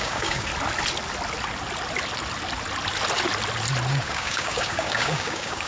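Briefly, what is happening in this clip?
Shallow water splashing and trickling as a person wades and handles a wicker basket in it, with water pouring out of the basket as it is lifted. Small splashes come at scattered moments over the steady sound of the water.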